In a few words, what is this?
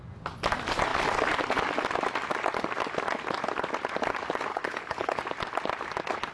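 applause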